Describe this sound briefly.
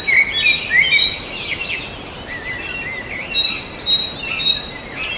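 Several songbirds singing together, a dense chorus of overlapping chirps and trills.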